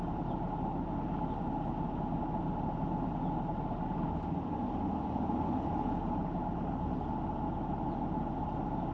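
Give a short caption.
Car driving: steady engine and road noise with a constant mid-pitched hum and low rumble.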